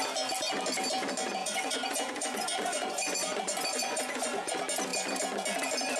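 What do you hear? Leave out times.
Metal bells struck in a fast, steady rhythm, with the voices of a large crowd beneath them.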